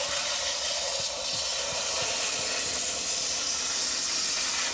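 Pressurised water spraying from a hose whose hose lock fitting has no shut-off, pulled apart so the water shoots out, hissing steadily as it splashes onto a teak deck and fibreglass.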